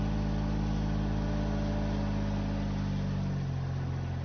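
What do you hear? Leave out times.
A vehicle's engine running steadily as it drives slowly.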